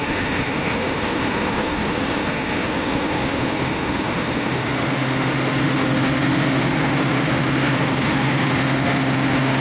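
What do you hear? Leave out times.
Sawmill band saw cutting lengthwise through a teak log on the carriage: a loud, steady sawing noise over the machine's constant hum.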